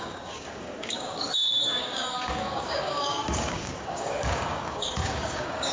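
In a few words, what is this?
basketball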